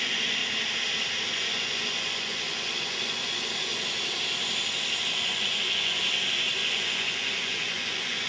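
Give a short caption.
N scale model passenger train running along the track.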